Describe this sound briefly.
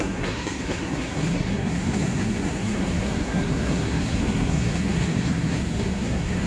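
Freight train's cars rolling past close by, steel wheels running over the rails in a loud, steady rumble.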